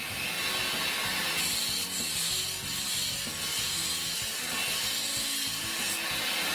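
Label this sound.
power tools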